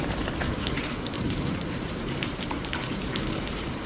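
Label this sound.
rain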